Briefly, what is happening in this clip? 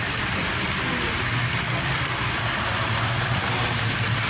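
H0 model City Night Line coaches rolling past on Märklin model railway track: a steady rumble with a hiss of wheels on rails.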